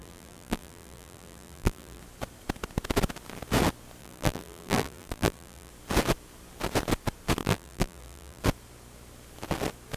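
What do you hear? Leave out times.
Audio track of an analog FPV video receiver's DVR recording.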